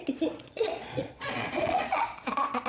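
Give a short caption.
Children laughing and giggling at the table, in short loud bursts with bits of voice between them.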